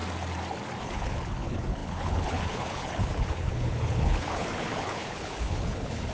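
Water rushing and churning along the hull of a moving offshore fishing boat, with wind buffeting the microphone and a low engine rumble underneath.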